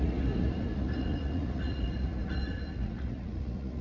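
Diesel-hauled freight train moving away after passing, its low rumble fading steadily.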